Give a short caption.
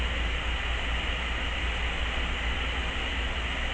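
Steady hiss with a low hum, unchanging throughout: background noise, with no distinct sound from the brushwork.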